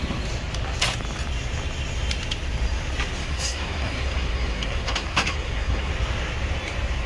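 Steady low background rumble, with a few sharp clicks and knocks from hands working loose parts inside a metal desktop PC case, about a half, three and a half and five seconds in.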